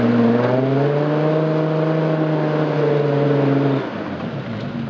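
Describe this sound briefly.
Suzuki Vitara 4x4's engine revving hard through a muddy stream.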